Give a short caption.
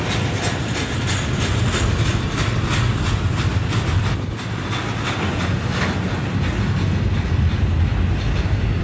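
Double-stack intermodal container train rolling past at close range: a steady heavy rumble of wheels on rail.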